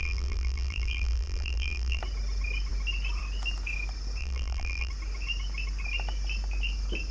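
Night forest chorus of insects: a steady high drone under rapid, short, high chirps that repeat in small stepped groups throughout.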